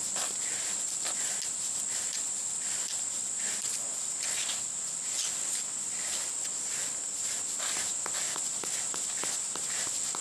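Rubber brush strokes on a short-haired dog's coat: scattered short scratchy strokes, then a quicker even run of about three or four strokes a second near the end. A steady high-pitched insect drone runs underneath.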